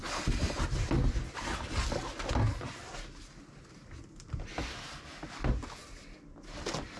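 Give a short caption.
Bicycle tyre and inner tube being pulled off the rim by hand: irregular knocks and thuds of the wheel being handled, with rubbing scuffs of rubber against the rim.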